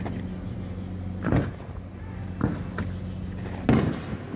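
Aerial fireworks going off: four sharp bangs about a second apart, the last one the loudest, over a steady low hum.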